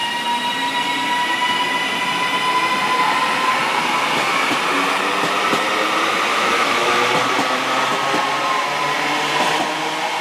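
Northern multiple-unit passenger train passing at speed: a steady rush of wheels on rail with a motor whine that slowly falls in pitch as it runs away down the line.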